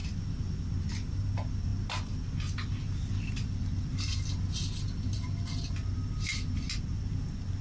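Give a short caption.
Small clicks and ticks of hands picking through cardamom pods and their little packet, scattered unevenly.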